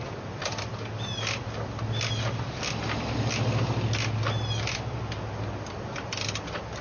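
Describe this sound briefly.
Ratchet wrench clicking in irregular runs as it turns nuts onto bolts, the sharp clicks spread throughout.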